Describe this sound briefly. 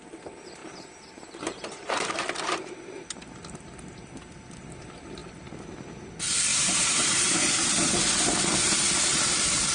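Pork roast sizzling on hot grill grates.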